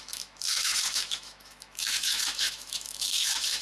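Kitchen knife chopping spring onions on a wooden chopping board, the blade crunching through the stalks and tapping the board in three runs of quick strokes.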